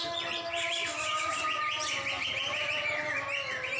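Caged green leafbirds (cucak ijo) singing, several at once: fast, dense runs of chirping notes.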